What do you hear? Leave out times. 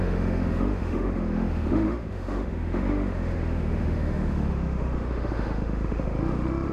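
Dirt bike engine under way, revving up and down as the throttle is worked, its pitch climbing and falling again and again.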